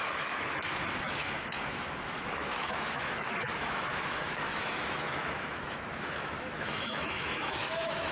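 Ice hockey play at the rink: a steady scrape and hiss of skates on the ice, broken by sharp clacks of sticks and puck, with players' voices calling out.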